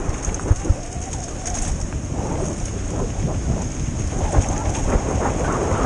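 Mountain bike riding fast downhill on a dirt and gravel trail: a steady rumble of tyres on the loose surface and wind on the camera microphone, with frequent knocks and rattles as the bike goes over bumps.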